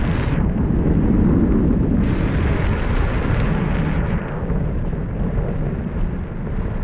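Wind buffeting the microphone over steady vehicle and road noise while moving along a street. Two stretches of louder hiss come through, one near the start and one about two seconds in.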